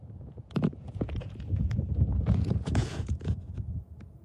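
Footsteps crunching on gravel ballast, an irregular run of sharp crunches that is heaviest in the middle, over a low rumble of wind or handling on the microphone.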